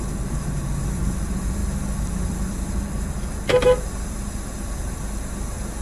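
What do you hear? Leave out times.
Steady low hum of a car's engine and road noise, heard from inside the cabin.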